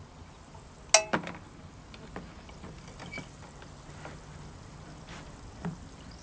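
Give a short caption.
Metal parts on wire hooks and crocodile clips being dipped in and lifted out of an acid pickle bath: scattered light clinks of the wire and clips, with drips and trickles of liquid.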